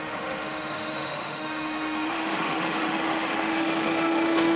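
Boeing 767-300ER's twin turbofan engines spooling up for takeoff, growing steadily louder. A steady hum strengthens under a high whine that slides down in pitch in the first second and then holds.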